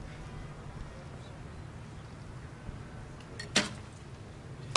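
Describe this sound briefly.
A recurve bow shot gives a sharp snap.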